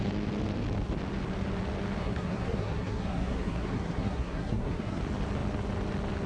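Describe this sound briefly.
Xiro Xplorer G quadcopter's motors and propellers buzzing steadily as picked up by its onboard camera, with wind noise on the microphone.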